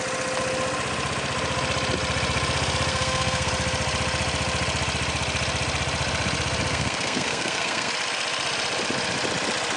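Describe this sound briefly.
Honda Vision 110 scooter's small single-cylinder four-stroke engine idling steadily. Its sound changes abruptly a few times.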